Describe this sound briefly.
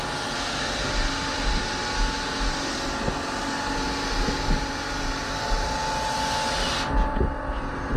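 Milwaukee cordless sander running steadily on the foam deck of a surfboard blank: a steady motor whine over the hiss of the abrasive pad on foam.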